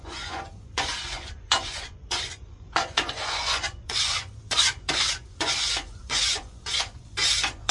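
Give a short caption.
Metal scraper scraping over the wet steel top of a 17-inch Blackstone griddle in quick repeated strokes, cleaning residue off the surface before it is re-seasoned.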